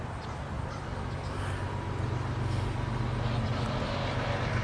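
Diesel locomotive at the head of an empty coal train approaching: a steady low engine drone that grows gradually louder as it nears.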